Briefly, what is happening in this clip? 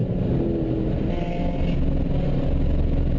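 In-car sound of a race-track car's engine under hard acceleration, its note climbing in pitch, spliced from several clips so the pitch jumps abruptly a few times.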